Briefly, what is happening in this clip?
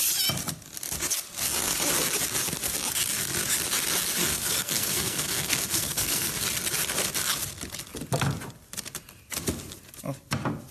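Inflated latex modelling balloons being twisted and wrapped around a balloon arrangement, rubbing against each other in a dense crinkling, rustling noise.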